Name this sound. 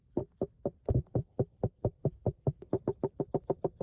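wooden stick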